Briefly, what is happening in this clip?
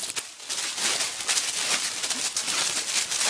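Dry fallen leaves crunching and rustling underfoot, a dense, steady run of crackles as a person and a small dog walk through thick leaf litter.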